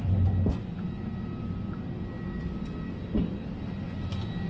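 Steady low rumble of a vehicle in motion, with a heavier thump just under a second in and a short knock about three and a half seconds in.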